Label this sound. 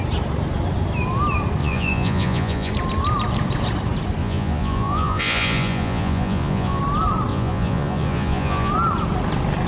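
animal call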